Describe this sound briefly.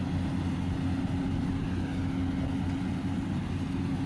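Yanmar rice combine harvester running steadily as it harvests standing rice: a continuous engine drone with a low, level hum.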